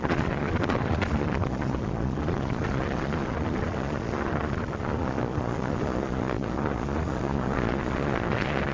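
Steady wind buffeting the microphone aboard a motorboat under way on choppy water, with the rush of the boat's motion through the water underneath.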